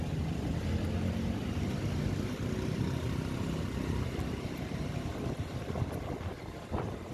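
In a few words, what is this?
motorcycle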